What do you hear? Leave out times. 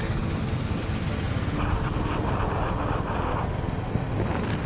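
Motorcycle being ridden along a road, heard from on the bike: a steady, low-pitched mix of engine and travel noise.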